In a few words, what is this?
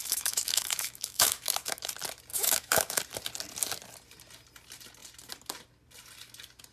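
card pack wrapper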